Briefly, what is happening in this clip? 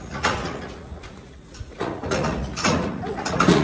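Steel cattle-yard gates and crush rattling and clanging: a string of irregular metal knocks and bangs as a cow is held in the crush.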